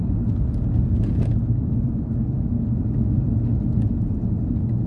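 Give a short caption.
Steady low rumble of a car's engine and tyres at road speed, heard from inside the cabin, with a couple of faint clicks.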